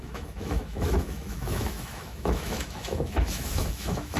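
A few soft, low thumps and light knocking handling noises.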